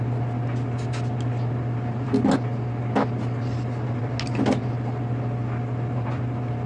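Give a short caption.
Scattered clicks and taps from wires, plastic plug connectors and hand tools being handled during go-kart wiring, about a dozen of them.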